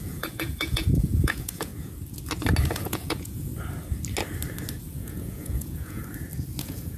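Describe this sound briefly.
Metal camp cookware clinking and a carved wooden spoon tapping against it as ground coffee is spooned into a percolator basket.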